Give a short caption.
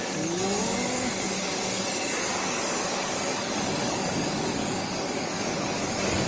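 Steady industrial machinery noise in a pipe-fabrication shop.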